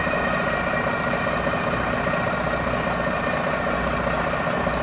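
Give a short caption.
Diesel engine of a Mercedes-Benz turntable ladder fire truck idling steadily.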